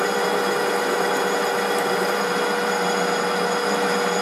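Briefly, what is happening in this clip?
Metal lathe running steadily, a tailstock drill boring out the broken stud stuck in a hex thread chaser, with a steady mix of motor and gear tones.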